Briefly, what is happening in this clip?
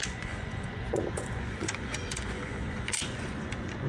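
Irregular light clicks and taps of small stainless-steel acorn nuts being spun off their studs by hand and handled against the jet ski's plastic engine cover, with a few sharper clicks among them.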